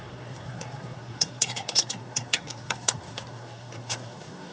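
Light metallic clicks and taps, about a dozen in a quick irregular run in the middle, as brake hardware clips are pressed into seat on a Chevy Silverado's front caliper bracket. A faint steady low hum runs underneath.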